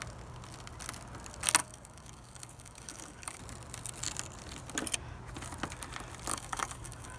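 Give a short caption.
A razor-blade scraper scratching quietly at old window adhesive on a car's quarter-window frame. Shattered glass fragments crackle as they come loose, with a few sharp clicks.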